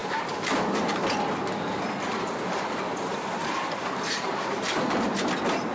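Punch presses stamping tinplate pencil-box parts: a steady, loud machine din with irregular sharp metallic clanks from the press strokes.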